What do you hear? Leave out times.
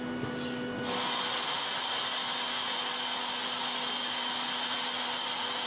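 Factory machinery at a carbon-fibre moulding press running with a steady hum and lighter hissing, with two brief swishes.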